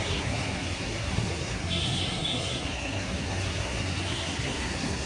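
Steady traffic noise from vehicles driving through floodwater on a waterlogged road, with a faint high tone about one and a half seconds in.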